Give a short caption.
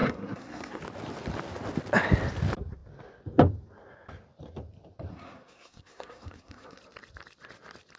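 Rustling and handling of a fabric bag.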